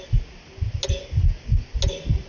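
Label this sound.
timer tick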